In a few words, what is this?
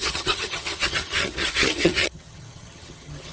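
shoe brush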